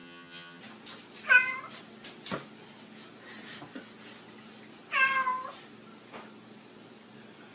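A cat meowing twice, a few seconds apart, each meow about half a second long, with a few light clicks or taps in between.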